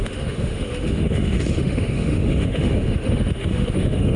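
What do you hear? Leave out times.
Downhill mountain bike, a modified Marin Quake 7.3, rolling fast over a dirt and gravel trail: wind buffeting the helmet-camera microphone, with tyre and frame rattle.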